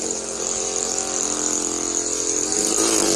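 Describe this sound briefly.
Pneumatic carving hammer driving a chisel into marble, running with a steady pitched hum.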